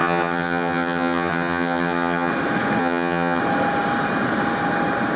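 Steady rushing noise of a jet aircraft's turbine running on the apron, with a high steady whine held over it.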